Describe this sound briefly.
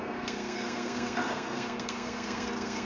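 A power tool cutting and grinding metal exhaust pipe: a continuous harsh grinding hiss with a steady motor whine underneath, starting abruptly.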